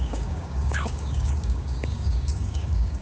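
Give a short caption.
Hens clucking while they feed.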